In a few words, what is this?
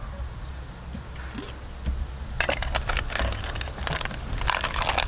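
ladle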